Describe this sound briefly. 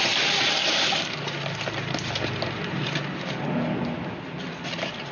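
Kitchen tap running into a stainless steel bowl of dried bamboo leaves as they are soaked and rinsed to soften them.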